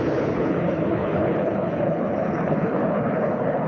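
Jet engines of a four-ship formation of military jet aircraft flying overhead, a loud, steady rushing noise that holds level throughout.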